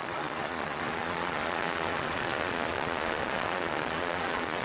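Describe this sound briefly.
Hong Kong double-deck electric tram running along street tracks.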